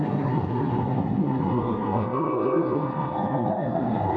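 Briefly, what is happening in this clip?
Geprc Cinelog 25 cinewhoop's brushless motors and propellers whining in flight over a steady rushing noise. The pitch wavers up and down with the throttle.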